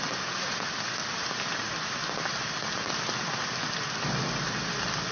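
Steady rain falling, an even hiss with a few louder single drops clicking close by now and then.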